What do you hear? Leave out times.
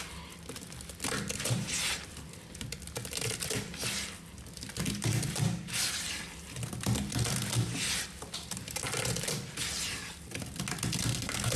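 Sponge squeezed and scrubbed through a thick, damp powder paste in a stainless steel sink by rubber-gloved hands.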